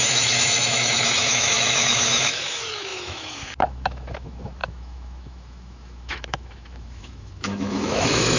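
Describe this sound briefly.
Angle grinder with an abrasive disc grinding a coil-spring steel knife blank clamped in a vise.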